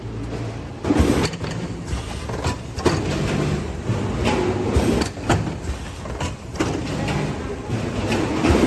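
Vertical form-fill-seal packing machine cycling as it bags frozen chicken pieces: repeated knocks and bursts of noise from its sealing jaws and film drive every second or two, over a low steady hum.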